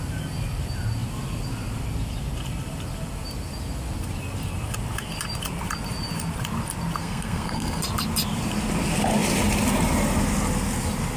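Light water splashing and dripping from a baby monkey moving in a basin of foamy bathwater: a run of small sharp splashes and drips, then a louder splash about eight and a half seconds in. Faint high chirps in the background.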